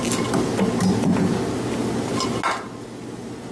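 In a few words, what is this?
dishes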